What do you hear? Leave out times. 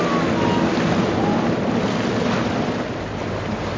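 Outboard-powered boats running at speed through waves: engine drone under the rush of spray and water, with wind on the microphone.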